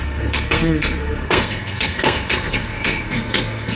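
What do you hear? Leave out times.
Sharp knocks, about a dozen at uneven intervals, some with a short ring.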